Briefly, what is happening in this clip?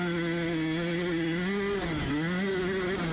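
KTM 150 SX two-stroke dirt bike engine revving up and down over and over as the throttle is rolled on and off through the gears, heard from the rider's seat.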